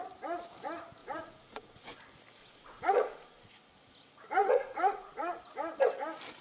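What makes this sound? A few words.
dog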